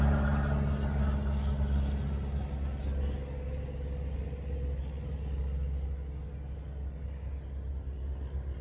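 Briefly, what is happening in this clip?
Steady low rumble of road traffic.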